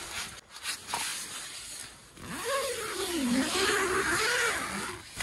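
Nylon tent door zipper being pulled open along its curved track: a faint rustle early, then one long zip from about halfway through that wavers in pitch and stops shortly before the end.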